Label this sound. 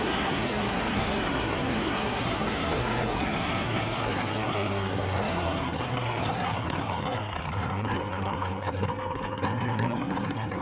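model aircraft engine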